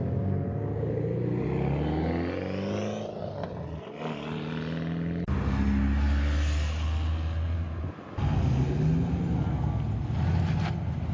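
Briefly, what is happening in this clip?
Several performance cars accelerating hard away one after another, among them an Acura Integra and a Mercedes-AMG C-Class coupe. Each engine revs up, drops at the gear changes and climbs again, and the sound breaks off abruptly several times between cars.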